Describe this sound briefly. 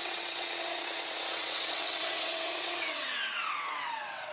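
Electric miter saw running at full speed with a steady high whine as its blade comes down on a live-edge Eastern White Cedar board.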